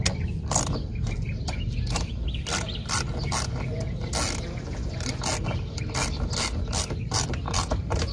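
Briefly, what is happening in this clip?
Hand ratchet wrench clicking in quick runs with short pauses as it turns the bolts on an aircraft wheel brake assembly.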